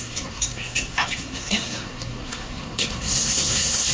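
Forks clicking now and then against plates of food, then a loud slurp of spicy noodles lasting about a second near the end.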